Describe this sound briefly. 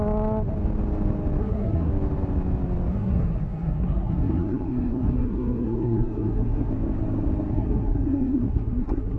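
Honda CBR600RR inline-four through a Hotbodies Stinger slip-on exhaust, under way. Revs rise and drop at upshifts.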